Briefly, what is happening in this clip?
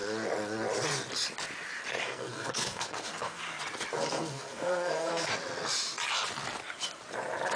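Two pugs growling in bouts as they tug and wrestle over a plush toy.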